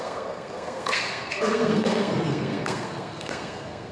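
Pickleball paddles hitting the plastic ball back and forth in a rally, a sharp pock about once a second.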